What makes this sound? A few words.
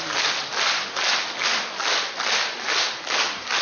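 applause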